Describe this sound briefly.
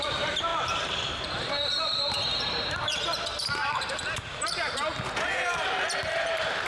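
Game sounds in a basketball gym: crowd voices and shouts, with a basketball dribbled on the hardwood floor.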